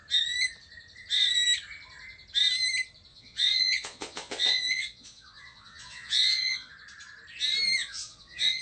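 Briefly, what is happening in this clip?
White-rumped shama singing loudly in a fired-up, combative mood.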